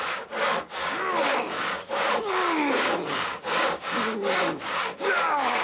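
Saw cutting through wood in quick back-and-forth strokes, about three a second, with a falling whine on some strokes.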